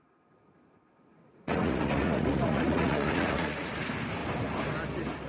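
Demolition noise from an excavator breaking down a masonry building, heard through a phone's microphone: after a quiet start a loud, dense crash and rumble cuts in suddenly and eases off over the next few seconds.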